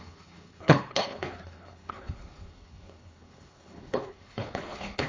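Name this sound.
cardboard box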